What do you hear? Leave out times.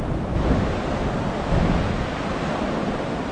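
Ocean surf breaking and washing up the beach as an even, continuous rush, with wind buffeting the microphone.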